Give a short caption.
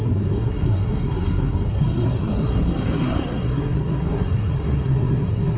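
Engine and road noise of a motor vehicle on the move: a steady drone whose engine pitch drifts up and down.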